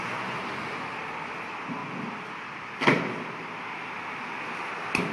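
Stunt scooter knocking on concrete: one loud knock about three seconds in and a sharper clack near the end, over a steady background hiss.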